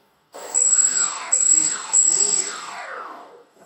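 Brushless outrunner electric motor (Turnigy 2826/6, 2200 kV) turning a 6-inch propeller on a foam RC plane, revved up and down several times in quick throttle blips, its pitch rising and falling with each one. A thin high whine sits over the first couple of seconds of running. The motor starts about half a second in, after a brief silence.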